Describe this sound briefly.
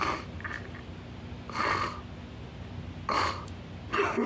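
A man crying.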